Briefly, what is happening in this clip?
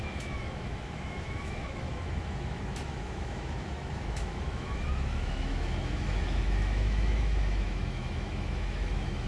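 Inside a Scania Citywide II LF city bus under way: the low rumble of its compressed-natural-gas engine, swelling as the bus accelerates, with a drivetrain whine that rises and falls in pitch several times as the speed changes, and a few faint clicks.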